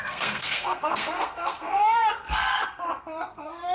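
Amazon parrot imitating laughter: a string of short, arched 'ha' calls that rise and fall in pitch, the bird's gloating mock laugh. A brief low thump comes about two seconds in.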